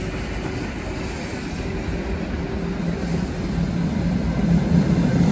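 EP2D electric commuter train approaching along the platform. Its running noise grows steadily louder, with a low hum rising toward the end as it draws close.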